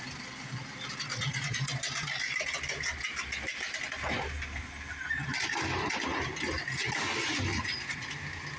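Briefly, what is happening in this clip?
Natural-gas garbage truck with an automated side-loader arm emptying a line of wheeled trash carts: the engine rises and falls as the hydraulic arm lifts and lowers the carts, with hissing, clattering and several bangs as the carts are tipped into the hopper and set back down.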